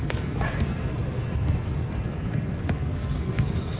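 Basketball game play: a few scattered knocks from the ball bouncing and players' footfalls over a steady low rumble, with a faint high squeak near the end.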